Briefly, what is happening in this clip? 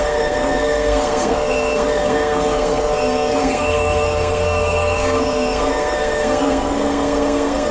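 Alfawise U10 3D printer printing PLA. Its stepper motors whine in short tones that keep changing pitch as the print head and bed move, over a steady hum.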